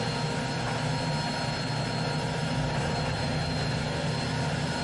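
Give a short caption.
Carpet-cleaning extractor running, its wand drawn across a wet wool rug, sucking up water in a steady rush of air with a thin high whine.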